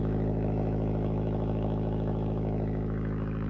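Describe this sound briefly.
Fiat 500 Abarth's 1.4 MultiAir turbocharged four-cylinder, fitted with a GT2860 big turbo, idling steadily.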